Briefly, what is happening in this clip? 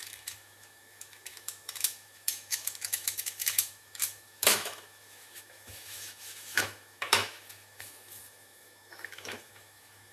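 Light plastic clicks and rubbing as a wireless microphone's plastic handle is handled and wiped with a cloth on a workbench.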